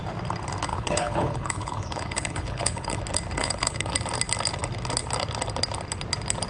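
Metal spoon stirring iced coffee in a glass, clinking and rattling against the glass and the ice cubes in quick, irregular clicks.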